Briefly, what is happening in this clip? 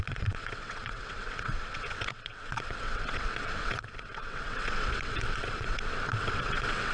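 Rushing whitewater of a rapid churning around a kayak, with paddle strokes and splashes.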